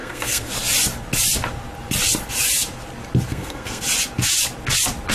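A hand rubbing and wiping across a cloth desk mat in quick repeated swishes, about two a second, with a couple of small taps. It is wiping up a small spill.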